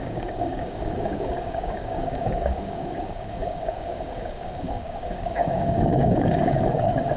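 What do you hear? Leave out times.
Scuba regulator breathing heard underwater through an action-camera housing.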